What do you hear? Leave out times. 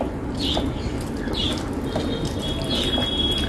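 Fingers mixing and squeezing soft rice and lentil dal on a steel plate, with small wet squishing sounds over a steady low background noise.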